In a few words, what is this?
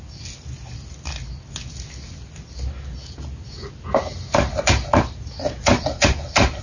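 knife chopping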